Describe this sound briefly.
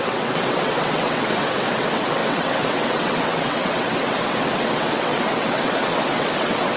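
Mountain stream rushing over boulders in small cascades: a steady, even rush of water with no breaks.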